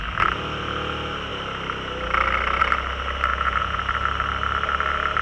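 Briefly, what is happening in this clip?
Can-Am Spyder's engine running under way with heavy wind and road noise on the mounted camera, the engine note dropping and climbing a few times as it slows into and pulls out of curves.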